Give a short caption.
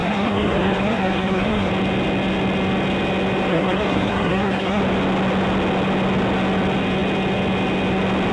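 Steady, very loud hum and whine of a model aircraft's motor and propeller in flight, picked up by a camera mounted on the aircraft itself.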